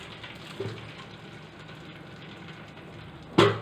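Cooked rice and hot water being poured from a steel pot into a steel strainer, the water running and draining through the holes in a steady hiss. A small knock about a second in and a sharp, louder knock near the end.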